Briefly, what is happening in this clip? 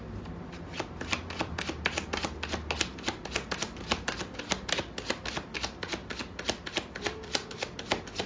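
A tarot deck being shuffled by hand: a quick, steady run of card flicks.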